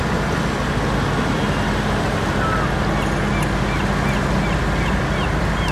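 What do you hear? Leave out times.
Steady low hum of road traffic and engines.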